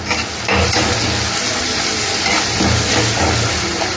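Sliced onions and green capsicum sizzling in a metal kadai while a metal slotted spoon stirs them, scraping and clicking against the pan; the sharpest click comes just under a second in.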